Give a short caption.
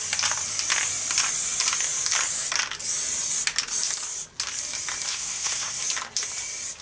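Aerosol spray paint can hissing in repeated bursts, broken by many short pauses as the nozzle is released and pressed again. A rattle, typical of the can's mixing ball when it is shaken, comes through at times.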